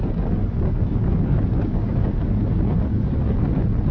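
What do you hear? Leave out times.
Mercury Verado 600 hp V12 outboard running steadily at speed on a planing RIB, its hum mixed with rushing water from the wake and heavy wind buffeting the microphone.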